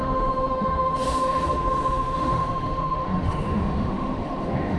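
A loud, steady rumbling drone with two high held tones whining over it, unbroken throughout, and a brief hissy swish about a second in.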